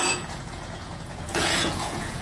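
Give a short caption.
Metal spoon stirring thick chicken masala in a steel pot.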